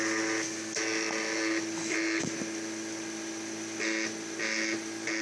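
Printrbot Simple 3D printer's stepper motors whining in short bursts of a fraction of a second, starting and stopping as the print head and bed move during a print. There is one sharp click about two seconds in.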